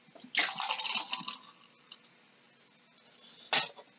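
Carbonated cider poured from a can into a glass for about a second, then a single sharp knock near the end.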